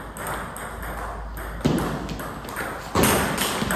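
Table tennis rally: the ball clicking off the bats and the table in quick succession, with two louder thuds, about two seconds in and just after three seconds.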